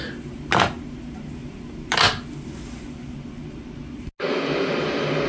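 Two sharp plastic clicks, about a second and a half apart, as the SoundPeats GoFree2 earbuds are handled over their open charging case and snapped into their magnetic slots. A faint steady hiss of room noise comes in near the end.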